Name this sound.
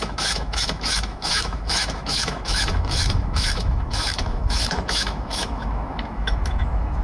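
ratchet wrench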